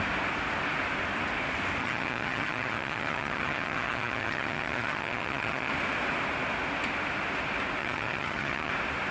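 Torrential rain pouring down in a severe thunderstorm, with gusting wind, making a steady, even rush.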